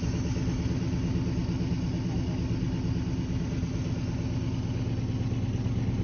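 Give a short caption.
Supercharged engine of a box-body Chevy Caprice idling steadily.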